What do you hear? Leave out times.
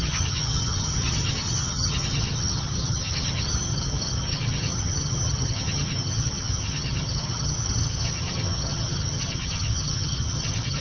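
Night chorus of crickets and other insects: a continuous high trill with a slower, regular pulsing chirp through it. A steady low rumble sits underneath.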